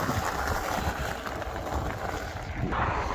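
Steady wind and rolling road noise while riding a Lectric e-bike along a road. The noise grows louder and brighter about two and a half seconds in.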